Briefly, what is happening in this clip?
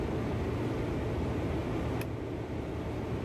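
Steady drone of rooftop air-conditioning machinery running, a constant low hum under a broad whirring noise, with a few faint ticks.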